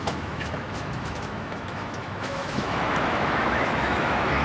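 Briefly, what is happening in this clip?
Street traffic.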